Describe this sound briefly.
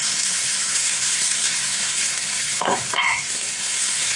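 Grey oyster mushrooms frying in very hot oil: a steady sizzle that builds as the clump goes into the pan.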